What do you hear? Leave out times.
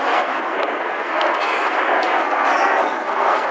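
Kawasaki T-4 jet trainers' twin turbofan engines passing overhead in formation with a broad rushing jet noise.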